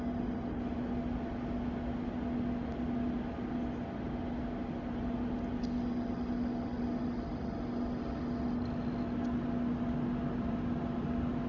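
Steady mechanical drone of an underground metro station platform: a constant low hum over a broad rumble, growing slightly louder near the end.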